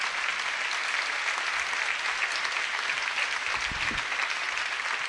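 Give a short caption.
Theatre audience applauding.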